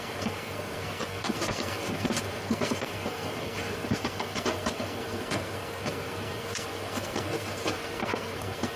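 Irregular knocks and clatter of a Samsung LED TV's plastic frame being shifted and turned on a wooden workbench, over a steady low hum.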